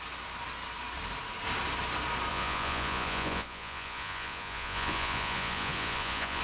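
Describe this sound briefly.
Band sawmill running and cutting red durian wood: a steady high hiss of the blade through the timber over the low hum of the saw's motor.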